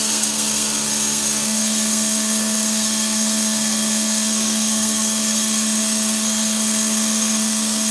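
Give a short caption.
WAP Eco Fit 2200 electric pressure washer running under load, its motor and pump humming steadily while the fan-nozzle jet hisses against the tiled floor.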